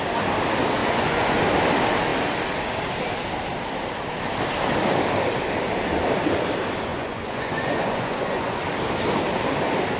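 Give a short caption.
Small surf breaking and washing up on a sandy beach.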